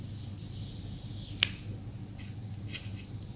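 A single sharp click near the middle, followed by a few fainter ticks later on, over a low steady hum.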